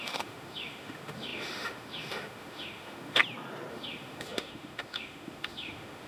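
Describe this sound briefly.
Jungle ambience.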